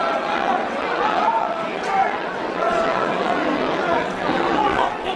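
Crowd of spectators shouting and talking over one another, a steady mass of voices in a large hall.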